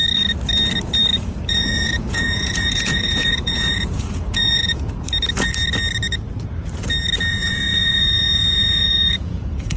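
Garrett pinpointer's high buzzing alert tone switching on and off as the probe is worked through wood chips: short pulses at first, then held for a second or two at a time, with a few clicks and scrapes of the chips. The alert marks buried metal, here a lost key.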